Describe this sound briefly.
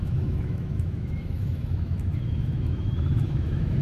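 Street traffic: motor vehicle engines running close by, a steady low rumble.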